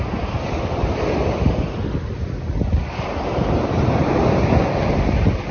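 Sea waves washing onto the shore in surges, with wind buffeting the microphone.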